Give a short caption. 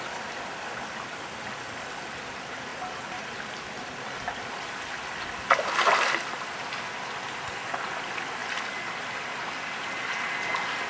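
Shallow stream flowing, a steady rush of water.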